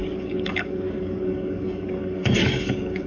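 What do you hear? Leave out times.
Hot coffee poured from a glass coffee-maker carafe into a ceramic mug over a steady low hum.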